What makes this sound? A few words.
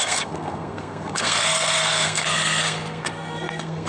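RC car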